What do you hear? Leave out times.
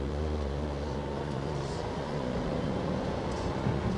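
Cabin sound of a Hyundai Casper's naturally aspirated 1.0-litre three-cylinder engine pulling the car up through city speeds. It is a steady low engine hum over tyre and road noise, with the engine tones shifting slightly in pitch.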